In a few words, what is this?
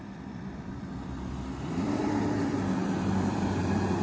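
fire engine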